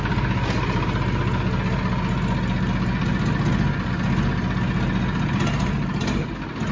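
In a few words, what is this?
vehicle engine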